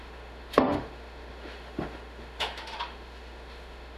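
A few scattered knocks and clatters, the loudest a little under a second in, over a steady low hum.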